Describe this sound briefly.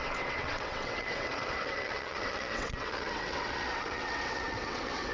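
Airbus A320 jet airliner's twin turbofan engines as it flies low past on approach: a steady loud jet noise with a thin high whine that slowly falls in pitch.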